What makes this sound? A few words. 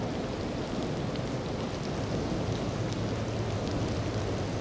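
rain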